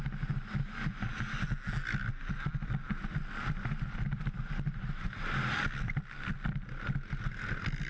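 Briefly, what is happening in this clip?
Motocross bike engine heard from a helmet-mounted camera as the rider races, revs rising and falling through the corners and straights.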